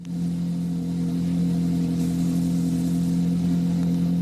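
Ferrari Challenge race car's V8 engine idling steadily, a loud even note with no revving.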